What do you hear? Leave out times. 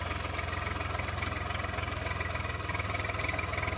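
A steady engine sound like a truck idling: a deep, even hum with no change in pitch or level.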